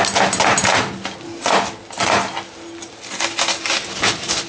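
Chef's knife cutting an onion on a cutting board: a quick run of taps, then two louder knocks of the blade on the board about half a second apart, then lighter taps.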